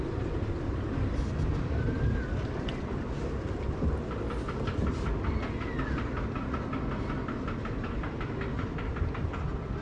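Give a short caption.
Log flume boat drifting along its water channel: a steady low rumble of flowing water and the moving boat, with a few short knocks scattered through.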